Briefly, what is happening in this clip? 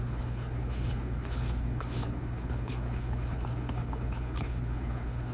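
Paper cutouts rustling and crackling as hands pick them up and handle them.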